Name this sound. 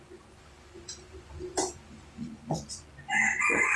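rooster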